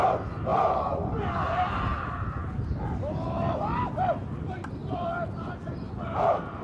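A haka: a group of schoolboy rugby players chanting and shouting in unison.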